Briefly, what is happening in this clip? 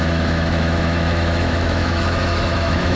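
YD-100-type two-stroke motorized bicycle engine, freshly started and idling.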